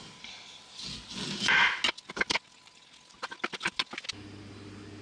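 Kitchen knife chopping plums on a wooden chopping board: a heavier knock of the blade on the wood near one and a half seconds in, then two quick runs of sharp taps. A steady low hum takes over a little after four seconds.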